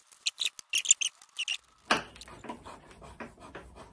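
Hand screwdriver turning a Pozidriv screw through the metal switch box lug into its bracket: a run of short squeaks and scrapes, then a knock about two seconds in followed by quieter scraping.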